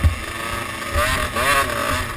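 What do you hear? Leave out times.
Engine of an off-road race vehicle heard from an onboard camera, repeatedly revving up and falling back as it is ridden round a dirt track, with wind rushing over the microphone.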